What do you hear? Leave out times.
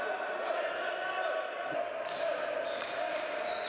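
Indoor hockey play in a large sports hall: sharp knocks of sticks striking the ball and the ball hitting the side boards, repeated at irregular moments. Underneath is a continuous wash of voices echoing in the hall.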